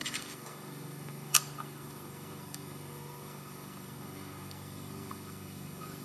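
Light clicks and taps of a sheet-metal gear shield being handled and pressed onto a cast-iron lathe apron, with one sharper click about one and a half seconds in. A steady low hum runs underneath.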